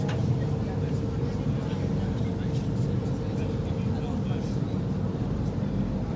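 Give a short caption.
A boat's engine running steadily under way, a constant low drone with a steady hum above it, heard from on board.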